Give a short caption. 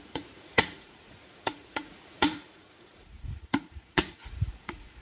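Machete blade striking a short section of green bamboo tube held in the hand.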